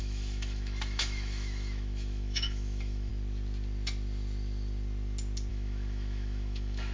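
Steady low electrical hum from the recording line, with a few scattered sharp clicks of a computer mouse.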